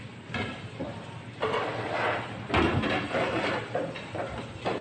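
Dishes and utensils clattering and knocking at a dining table, with a sharp knock about five seconds in.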